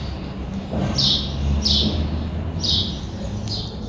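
A small bird chirping repeatedly: short, high, falling notes roughly every second, over a steady low background hum.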